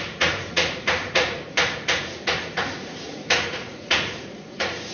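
Chalk writing on a blackboard: a quick run of short chalk strokes, about three a second, with a brief pause near the end before one more stroke.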